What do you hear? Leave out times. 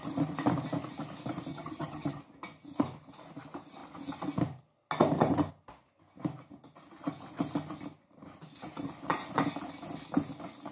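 Wire balloon whisk stirring a flour mixture in a stainless steel bowl, its wires scraping and clinking against the metal in a continuous rhythmic clatter that stops briefly a few times.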